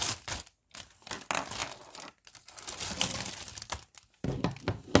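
Clear plastic bag crinkling in irregular bursts with short pauses as pieces are pulled out of it, then a louder clatter near the end as hard white plastic frame tubes are handled.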